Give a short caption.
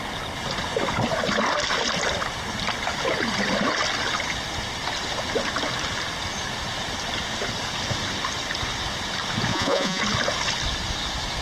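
Canoe paddle strokes in calm water: soft splashing and dripping, with trickling as the blade lifts out.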